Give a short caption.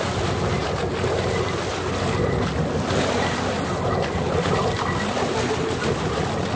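A boat's engine running steadily under wind and water noise.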